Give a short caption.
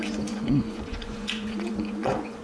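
Close-up eating sounds: chewing of sausage and seafood with many short wet mouth clicks and smacks.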